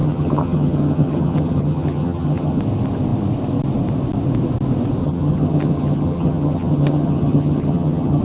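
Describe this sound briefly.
Steady engine drone and road rumble inside a moving car's cabin, cruising at an even speed.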